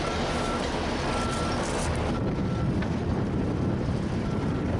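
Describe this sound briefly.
Heavy earth-moving and rail-recovery machinery running steadily.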